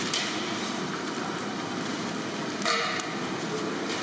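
Steady background rumble, with a short sharper sound about three seconds in.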